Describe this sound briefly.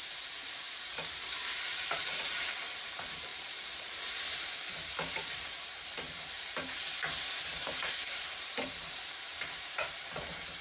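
Mixed vegetables and grape tomatoes sizzling in olive oil in a stainless steel skillet, stirred with a spatula that clacks and scrapes against the pan again and again.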